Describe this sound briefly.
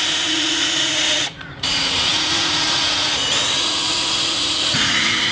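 Cordless drill running into the corner of a timber frame.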